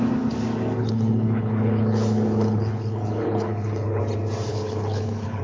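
A steady low engine drone, like a vehicle running at idle, with a few faint clicks and scrapes as fingers tug at the freshly taped seat-switch trim to test it.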